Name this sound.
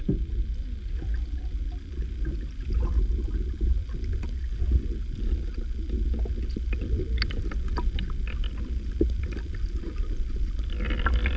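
water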